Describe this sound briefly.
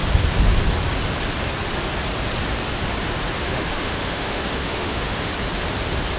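Steady medium-intensity rain with distant thunder rolling low in the background several times.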